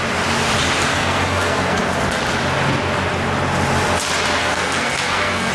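Ice hockey rink during play: a steady wash of noise with a low steady hum beneath, broken by a few sharp knocks and clicks of sticks, puck and boards.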